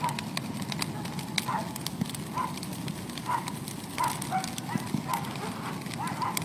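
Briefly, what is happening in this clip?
Brush bonfire crackling and popping over a steady rush of burning.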